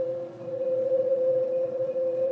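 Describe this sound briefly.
Frosted crystal singing bowls being rimmed with mallets, ringing a sustained hum of two notes, the higher one stronger.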